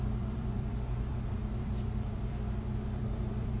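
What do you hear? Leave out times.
Occasional clicks and taps of a knife against a cutting board and plate as cut chicken thighs are moved onto a plate of rice, over a steady low machine hum.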